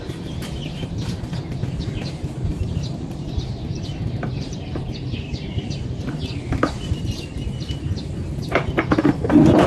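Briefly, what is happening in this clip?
Birds chirping over a steady low background hum.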